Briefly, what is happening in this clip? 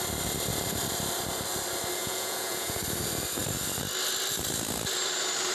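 Bosch abrasive chop saw cutting steel rebar.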